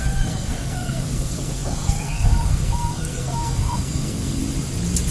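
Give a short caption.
A rooster crowing: drawn-out calls that rise and fall in pitch, over a steady low rumble.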